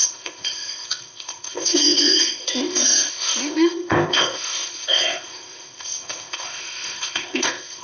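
Cutlery clinking and scraping against bowls as two people eat noodles, with short bursts of voice around the middle and one sharper knock just after.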